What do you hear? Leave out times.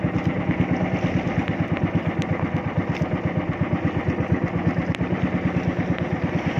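Engine of a motorized outrigger boat running steadily while under way.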